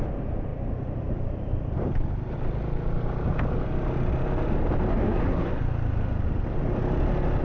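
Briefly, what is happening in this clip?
Yamaha automatic scooter running under way, its engine whine rising slowly over the first two-thirds as it gathers speed.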